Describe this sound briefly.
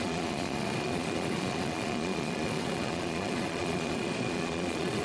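Case IH combine harvesters running steadily while harvesting wheat.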